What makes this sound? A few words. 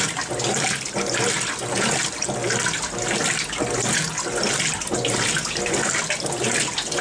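washing machine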